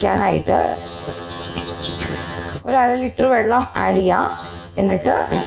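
Water poured from a jug onto grated beetroot in a pressure cooker, a steady splashing pour that starts about half a second in and lasts about two seconds. A woman talks before and after the pour.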